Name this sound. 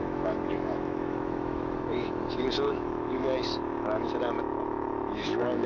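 engine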